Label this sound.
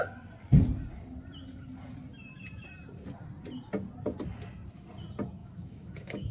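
rooster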